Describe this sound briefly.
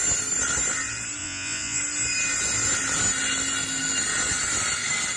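Cordless DeWalt circular saw running steadily as it rips a long cut through a plywood sheet, with a constant motor whine.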